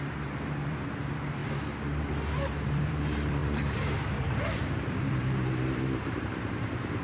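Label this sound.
engine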